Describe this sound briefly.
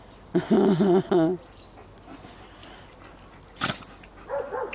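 A dog whining.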